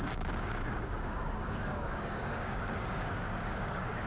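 Explosive demolition of a paper-mill smokestack: a sharp crack shortly after the start, over a dense, steady rumble of the blast and the collapsing structure.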